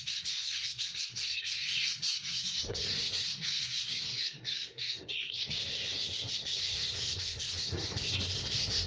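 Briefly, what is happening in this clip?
Budgerigars calling inside a clay nesting pot.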